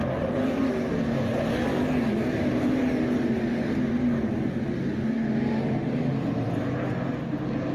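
Several sprint car engines running at racing speed on a dirt oval, their pitch rising and falling as the cars go around the track.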